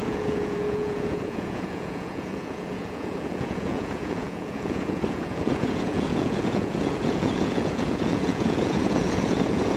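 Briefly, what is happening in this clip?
Motorcycle engine running at cruising speed, heard from the rider's seat with wind rushing over the microphone.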